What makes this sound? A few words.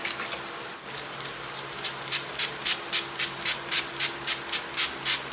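hands rubbing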